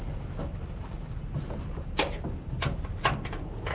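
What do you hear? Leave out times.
Irregular knocks, clanks and rattles as a tarp is stretched and fastened over a roll-off dumpster.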